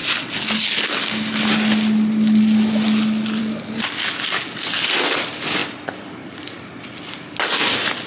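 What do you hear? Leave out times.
Gimbap being rolled and handled: crinkling and rustling of the dried laver sheet and rolling mat under gloved hands.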